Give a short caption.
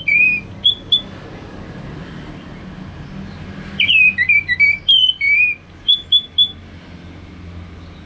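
Orange-headed thrush (anis merah) singing two phrases of quick, slurred whistled notes.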